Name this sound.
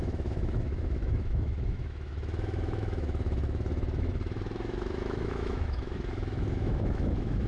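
motorcycle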